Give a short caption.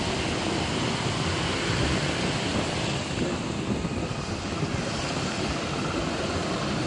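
Steady rushing noise of wind and water, with no distinct tones or strokes.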